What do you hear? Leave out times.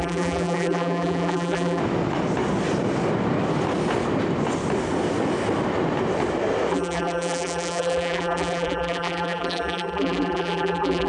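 Semboku Rapid Railway 7000 series electric train pulling out of the station, its wheels clattering over rail joints and its motor whine rising as it gathers speed.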